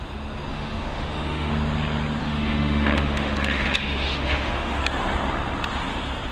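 A single-engine Van's RV light aircraft's piston engine and propeller droning overhead during aerobatics. The steady drone swells louder for a few seconds midway, with a few faint crackles near the loudest part.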